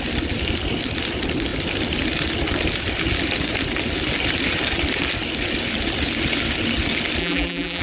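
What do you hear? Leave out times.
Bicycle rolling at speed along a crushed-stone rail trail: steady tyre noise on the gravel with a dense, rapid rattling and clicking throughout.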